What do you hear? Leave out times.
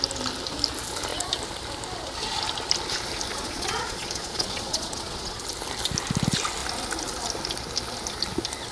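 Fish pieces deep-frying in hot oil: a steady sizzle with constant crackling pops.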